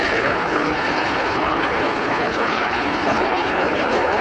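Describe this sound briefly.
Several road-racing motorcycle engines running hard at high revs, blending into one steady drone whose pitch wavers as the bikes accelerate and shift.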